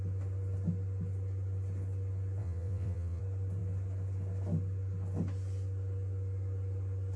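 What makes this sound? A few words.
hand tools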